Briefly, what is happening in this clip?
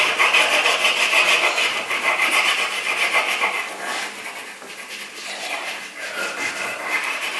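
Crayola wax crayon scribbling on paper over a wooden tabletop.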